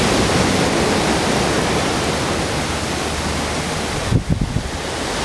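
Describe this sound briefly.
Ocean surf breaking and washing over a rocky shore in a loud, continuous rush, with wind buffeting the microphone.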